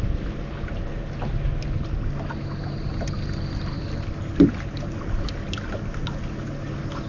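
Bass boat sitting on the lake: a steady low hum with scattered small clicks, a thin high tone for about two seconds near the middle, and a brief low bump near the end.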